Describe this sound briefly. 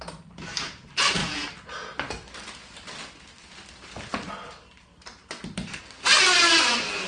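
DeWalt 18V XR cordless drill driver driving screws through a steel TV wall bracket into wall plugs in brick.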